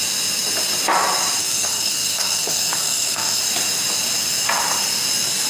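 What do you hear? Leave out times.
Sheet-steel feed trough sections and their black joint connector knocking and clicking now and then as they are handled and pressed together, over a steady high hiss.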